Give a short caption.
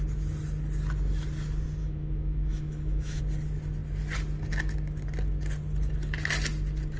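Cardboard packaging box being handled and opened by hand: flaps and paperboard rustling, scraping and sliding as the padlock and its insert are pulled out, with a few sharper clicks and taps. A steady low hum runs underneath.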